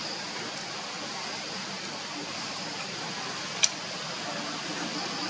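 Steady outdoor background hiss with a faint high, even hum, broken once by a single sharp click about three and a half seconds in.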